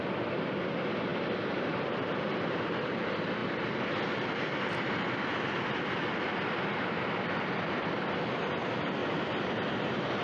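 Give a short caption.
Twin General Electric TF34 turbofan engines of A-10 Thunderbolt II attack jets running at taxi power: a steady jet rush that grows slightly louder as the aircraft approach.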